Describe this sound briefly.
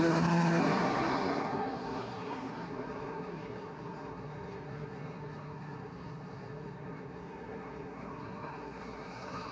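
A radio-controlled scale Stinson Reliant SR-9 model flies past, its Benedini onboard sound module playing a simulated radial-engine sound over the electric motor and propeller.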